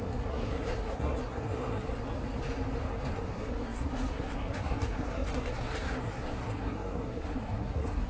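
Car running at a steady speed, heard from inside the cabin: a continuous low engine and road rumble with a steady hum.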